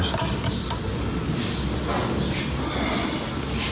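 Low, steady background noise of a shop with a few light clicks in the first second and faint ticks later on.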